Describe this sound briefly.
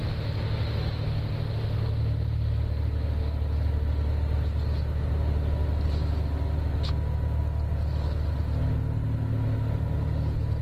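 Boat engines running at speed.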